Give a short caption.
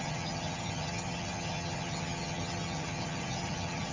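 Steady electrical hum and buzz with many even overtones over a constant hiss.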